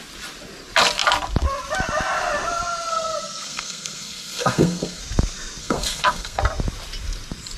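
A rooster crows once, a call of about a second and a half that sags at the end. Around it come sharp knocks and clatter from bamboo trellis poles being taken down; the loudest is a knock just before the crow.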